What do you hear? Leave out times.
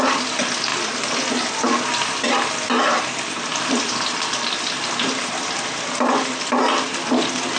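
Sliced onions sizzling in hot oil in a kadai, with a spatula scraping and knocking against the pan at irregular intervals as they are stirred.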